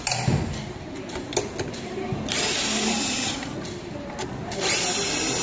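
Handheld electric screwdriver running in two short spells of about a second each, driving screws into the plastic cover plate of an electric scooter's battery compartment, with a few light clicks of handling before it.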